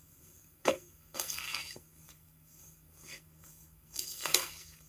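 Spatula folding flour into whipped egg whites in a plastic bowl: a soft knock on the bowl about a second in, a brief scrape just after, and another scrape and knock near the end.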